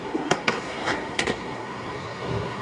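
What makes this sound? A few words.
metal handling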